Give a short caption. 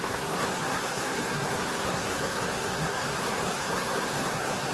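Forest brook rushing as it tumbles downhill: a steady, unbroken rush of water.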